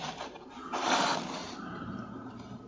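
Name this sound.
handling noise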